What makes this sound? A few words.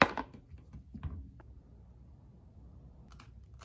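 knife scraping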